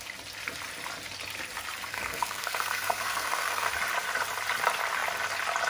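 Hot oil sizzling and crackling around breaded chicken breasts shallow-frying in a pan. It grows louder about halfway through, as the pieces are lifted out with tongs.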